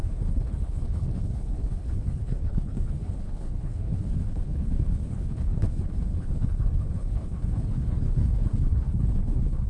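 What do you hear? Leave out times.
Wind buffeting an outdoor camera microphone: a loud, gusting low rumble, with rustling as the wearer walks through tussock grass.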